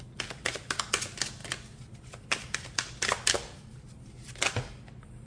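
A deck of large oracle cards being shuffled by hand: quick card-on-card slaps and flicks in short spells, with brief pauses between them.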